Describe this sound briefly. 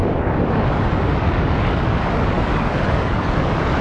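Heavy wind rushing over the camera microphone during a tandem skydive: a loud, steady roar of air that barely changes.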